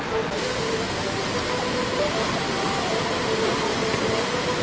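Steady, unbroken wash of breaking surf and whitewater.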